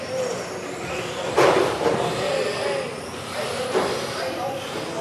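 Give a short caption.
Several electric RC touring cars racing, their motors whining up and down in pitch as they accelerate and brake.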